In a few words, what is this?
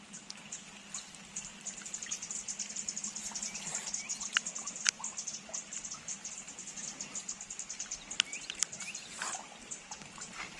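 water splash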